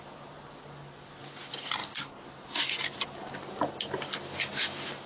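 A faint, irregular series of sharp, dry clicks and ticks close to the microphone. They start about one and a half seconds in, and the loudest comes just after two seconds, over a low steady hum.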